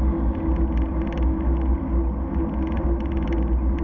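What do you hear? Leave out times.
Steady low rumble of road vibration and air rushing past a bicycle-mounted camera while riding along a tarmac road.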